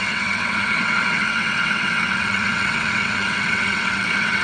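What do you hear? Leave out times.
RC-airplane outrunner motor rig spinning steadily, with a constant electric whine over a low hum.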